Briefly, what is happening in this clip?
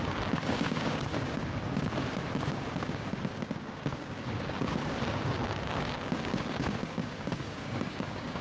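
Aerial fireworks display: shells bursting in a dense barrage, many sharp bangs in quick succession over a continuous rumble.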